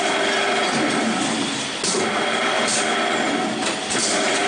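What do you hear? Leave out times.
Automatic drilling and tapping machine running through its cycle.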